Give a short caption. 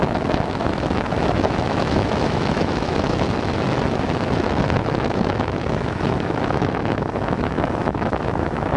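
Steady wind noise rushing over the microphone of a motorcycle on the move.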